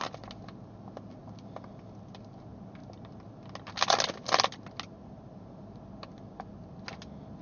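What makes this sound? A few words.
clicks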